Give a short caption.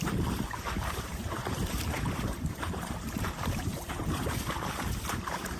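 Gusty wind buffeting the microphone, an uneven rush of noise that rises and falls.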